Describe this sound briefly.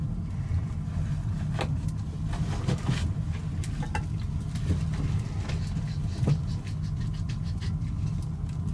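Open wood fire crackling and popping in a stone hearth: irregular sharp snaps over a steady low rumble.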